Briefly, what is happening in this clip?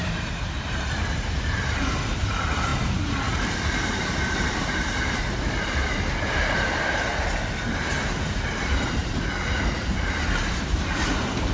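A long freight train of container wagons rolling past at close range behind a Class 66 diesel locomotive, the wheels clattering over the rail joints. A steady high ring from the wheels runs over the rumble.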